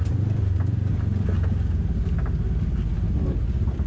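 Side-by-side UTV engine running steadily, heard from the cab, with scattered light ticks over the drone.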